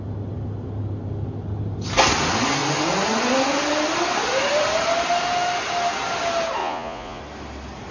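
Air starter cranking a 1960 Waukesha V-12 diesel generator engine: about two seconds in, a sudden loud hiss of compressed air with a whine that rises steeply in pitch and levels off. The air cuts off a few seconds later, leaving the engine running with a quieter, lower, steady hum.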